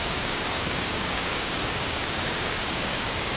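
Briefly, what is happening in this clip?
Loud, steady static hiss, brightest in the high end, unchanging and with no other sound over it.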